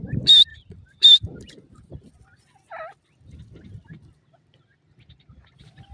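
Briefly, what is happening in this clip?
Grey francolin calling.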